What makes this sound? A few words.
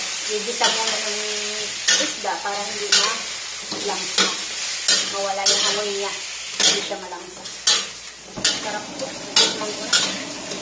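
frying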